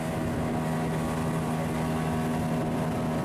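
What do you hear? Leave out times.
Motorboat engine running steadily under way, with a rush of wind and water over it.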